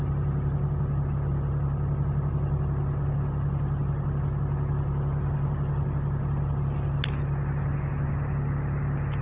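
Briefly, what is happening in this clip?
Double-decker bus engine running with a steady low drone, heard from inside on the upper deck.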